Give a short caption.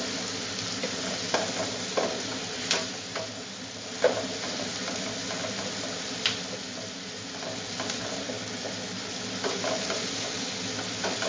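Diced tomato, onion, garlic and pork sautéing in coconut oil in a frying pan, a steady sizzle, while a wooden spatula stirs and scrapes, knocking against the pan at irregular moments.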